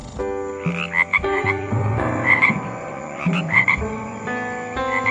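Frogs croaking: low, drawn-out croaks overlapping, with short higher calls in pairs repeating about once a second.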